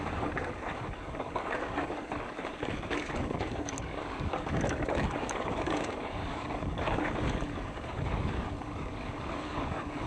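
Specialized Enduro Comp 650b mountain bike rolling down a loose gravel track: tyres crunching over stones, with scattered clicks and rattles from the bike and wind rumbling on the microphone.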